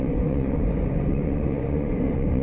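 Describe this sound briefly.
Tram running along its line: a steady low rumble with a faint electric whine, and a few sharp clicks from the wheels on the track.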